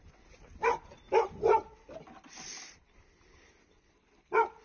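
A dog barking: three short barks in quick succession about a second in and one more near the end, with a brief hissing noise in between.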